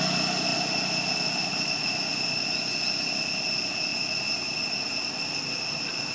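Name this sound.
engine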